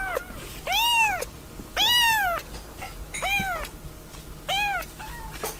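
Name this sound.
kitten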